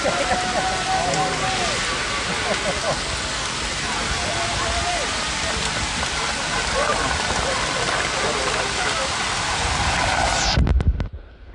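Hail falling hard, a dense steady hiss of hailstones hitting the road and cars, with faint voices under it. About ten and a half seconds in there is a loud knock, and then the sound drops out almost completely.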